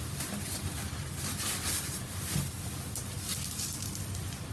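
Steady low hum, with light rustling of a paper shop towel as fingers spread wet mason bee cocoons across it, and a single sharp click about halfway through.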